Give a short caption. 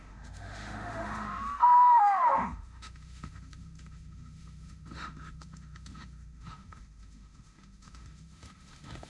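Cattle mooing.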